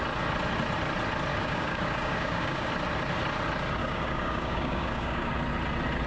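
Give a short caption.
Heavy lorry diesel engine idling steadily close by, with a small click or two.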